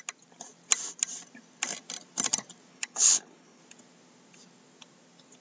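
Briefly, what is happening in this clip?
Scattered short clicks and taps.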